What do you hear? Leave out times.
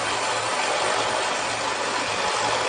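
Craftsman drill press with a 1 1/4-inch Forstner bit boring into a wooden block, the motor humming under the cutting noise.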